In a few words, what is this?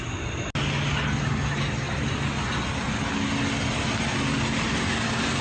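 car engine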